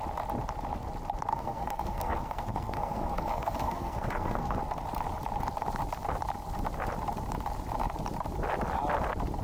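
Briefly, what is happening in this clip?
Ride noise from a small electric vehicle on wet streets: wheels rumbling and rattling over cobblestones, with a steady high hum throughout.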